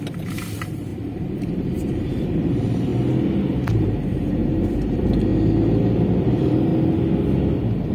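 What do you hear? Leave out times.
A car driving, heard from inside the cabin.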